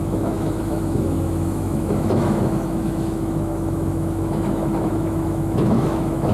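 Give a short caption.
Street ambience outside a railway station entrance.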